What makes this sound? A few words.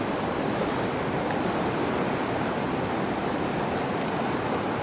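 ocean waves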